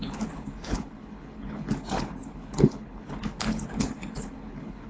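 Typing on a computer keyboard: a run of irregular keystroke clicks, with short pauses between bursts.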